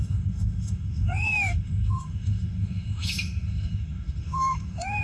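Macaque coo calls: two short, arching, high-pitched calls, one about one and a half seconds in and one near the end, with brief squeaks between them. A steady low rumble runs underneath.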